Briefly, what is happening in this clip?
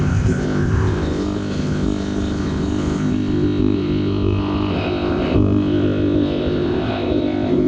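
A 2006 Honda CRF250R's single-cylinder four-stroke engine under way, revving up and falling back over and over as the throttle is worked.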